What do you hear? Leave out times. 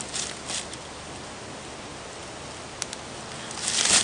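Footsteps and rustling in dry leaf litter as a disc golfer shifts his stance and steps into a throw.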